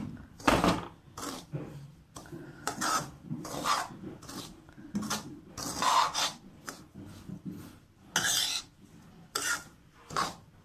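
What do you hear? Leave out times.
Slotted metal spatula scraping and stirring semolina roasting in ghee in a kadai.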